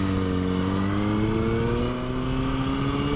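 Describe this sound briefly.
Sport motorcycle engine pulling away under throttle, its pitch climbing slowly and steadily as it accelerates in gear.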